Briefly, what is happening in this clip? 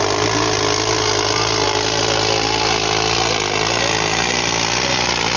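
New Holland 3630 tractor's three-cylinder diesel engine running hard under heavy load, pulling a 12x12 disc harrow through soft soil.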